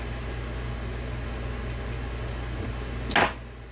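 A single short, sharp snap a little over three seconds in, from the 0.036-inch retainer wire and the bending pliers as the freshly bent loop is handled against the plaster model. It sits over a steady low hum.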